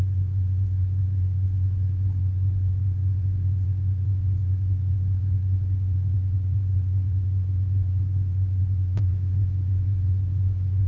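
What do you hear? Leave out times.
Steady low-pitched electrical hum, a single unchanging tone.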